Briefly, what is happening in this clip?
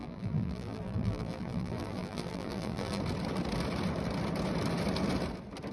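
Rain falling steadily on the roof of a car, a dense even patter.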